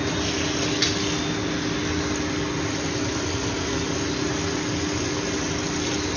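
Tap water running steadily from a chrome faucet into a ceramic wash basin, turned on just at the start with a faint click from the tap, over a steady hum.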